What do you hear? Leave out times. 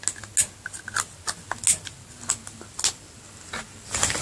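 Lipstick being handled and applied.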